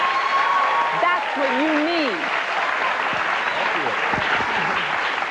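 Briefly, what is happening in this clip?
Studio audience applauding steadily, with voices talking over it.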